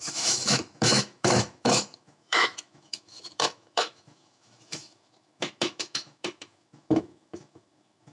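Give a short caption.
Plastic supplement tubs, a scoop and a plastic shaker bottle being handled: lids twisted off and set down and powder scooped into the shaker, giving scattered clicks, knocks and scrapes.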